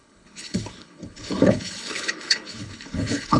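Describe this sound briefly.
Handling noise of a tool on plumbing fittings: a string of irregular knocks, clicks and scrapes as gloved hands work at PEX pipe and a valve fitting.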